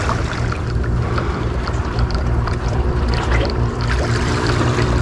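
A steady low motor hum, like a boat engine running, with water and wind noise and scattered small ticks over it.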